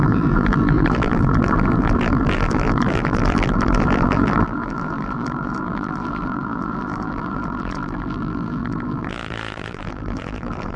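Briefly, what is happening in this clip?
Bicycle riding over a dirt trail: steady tyre rumble and rattling, picked up by a camera riding on the bike.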